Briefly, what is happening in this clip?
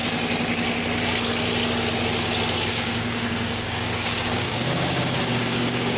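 Bigfoot 1 monster truck's engine running steadily as the truck drives off.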